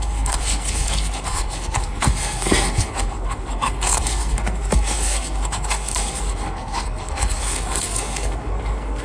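Footsteps through forest undergrowth: scattered crackles and snaps of twigs and rustling of moss and leaves, over a low steady rumble of wind or handling on the microphone.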